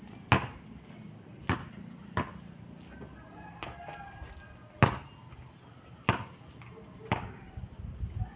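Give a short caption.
A basketball bouncing on an asphalt court, in irregular runs of dribbles.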